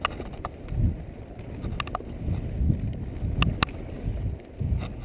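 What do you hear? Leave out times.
Mountain bike riding downhill over rocky singletrack and wooden boardwalk: continuous tyre and trail rumble with frequent sharp clacks and rattles from the bike over bumps.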